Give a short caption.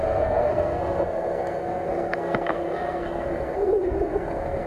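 Nissan Patrol's engine running at low, steady revs as the 4x4 crawls through mud and reeds.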